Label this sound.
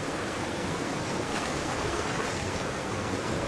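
waves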